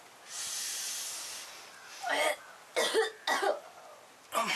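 A steady hiss lasting about a second and a half, then a person coughing in several short bursts, the coughing of someone who has just sniffed a pungent 'scent'.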